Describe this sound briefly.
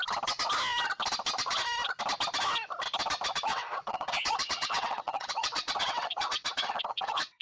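Bird-lure recording of white-breasted waterhens (ruak-ruak) and sintar ladang rails calling together.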